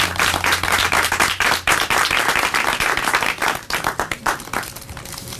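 Audience clapping and applauding, fading away about four and a half seconds in.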